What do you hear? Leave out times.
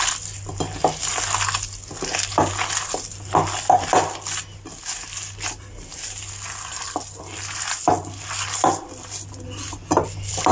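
A hand kneading and squeezing a minced meat kofta mixture in a glass bowl: soft, uneven squishing, broken by irregular sharp knocks and clicks against the glass.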